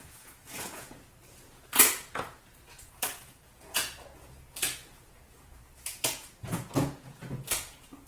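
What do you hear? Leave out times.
Trading cards and their cardboard box being handled and sorted by hand.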